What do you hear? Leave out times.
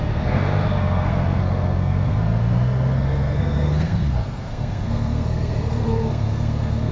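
Honda Gold Wing F6B's flat-six engine running at low road speed.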